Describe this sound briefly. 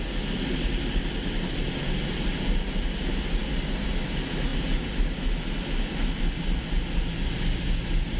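Inside a vehicle driving on a rain-soaked road: a steady engine hum over a constant rushing hiss of tyres and rain, with a strong low rumble.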